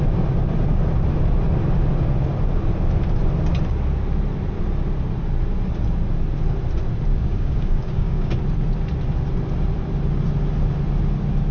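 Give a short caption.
Heavy truck's diesel engine running steadily under way, with low road rumble, and a couple of brief clicks along the way.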